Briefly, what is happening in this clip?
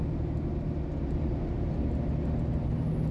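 Engine and road noise inside a heavy vehicle's cab at highway speed: a steady low drone with a rushing tyre-and-wind noise over it.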